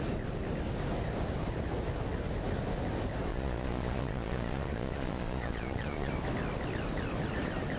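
Loud, steady rush of wind on the microphone mixed with engine noise, heaviest in the low end. From about five and a half seconds in, a run of short falling chirps sits on top of it.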